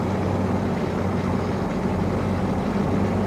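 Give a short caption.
Scania G460 truck's 13-litre six-cylinder diesel engine running at low speed with a steady low hum as the truck drives slowly away and turns.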